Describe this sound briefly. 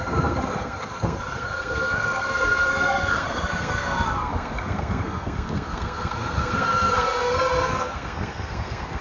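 Electric mountainboard's motors whining as it rides.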